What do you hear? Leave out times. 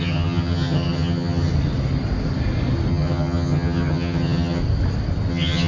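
Outdoor background: a steady low rumble of wind and distant traffic.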